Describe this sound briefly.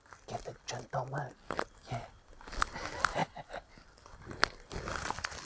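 Close handling noise as a small glass of tea is passed to the camera operator and held: scattered light knocks, clicks and rustling near the microphone, with a few murmured words.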